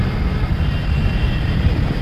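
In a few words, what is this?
wind noise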